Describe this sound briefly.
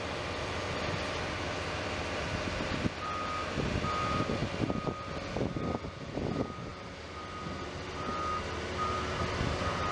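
Diesel construction plant running.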